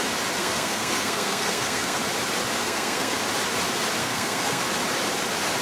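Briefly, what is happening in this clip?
The Nisqually River in flood: fast, high water rushing steadily and loudly, with no letup.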